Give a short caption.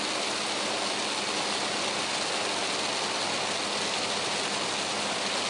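Heavy rain on a moving car's body and glass and its tyres on the streaming-wet expressway, a dense steady rushing noise heard inside the cabin, with a low steady hum from the engine and road beneath it.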